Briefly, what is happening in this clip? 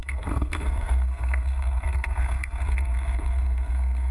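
Mountain bike riding over a dirt trail, heard as a steady low wind and vibration rumble on an action camera's microphone, with a few sharp clicks and rattles from the bike going over bumps.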